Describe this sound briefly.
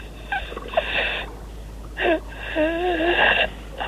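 Divers' labored breathing through scuba breathing gear: a string of short, uneven breaths with a wavering pitch and a hiss. Their air tanks read empty.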